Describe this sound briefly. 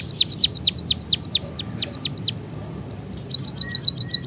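White-headed munia singing canary-style.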